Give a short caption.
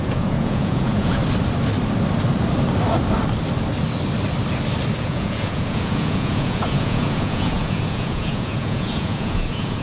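Steady rushing of a forest valley stream, with a few faint clicks.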